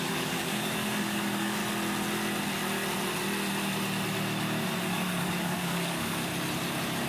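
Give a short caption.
1971 Yamaha CS200 two-stroke twin engine running steadily at idle.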